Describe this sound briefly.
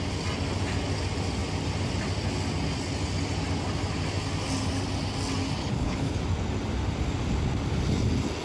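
Hydraulic excavator diesel engines running steadily under working load, with a few brief knocks scattered through.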